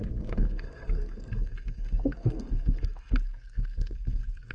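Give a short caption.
Muffled underwater sound picked up by a camera held under shallow seawater.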